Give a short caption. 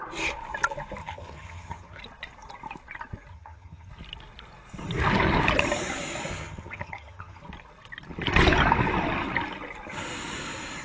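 Scuba diver breathing through a regulator, heard underwater.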